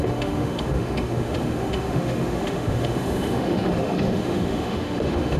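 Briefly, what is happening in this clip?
Belanger tunnel car wash heard from inside the car's cabin: water spraying steadily over the glass.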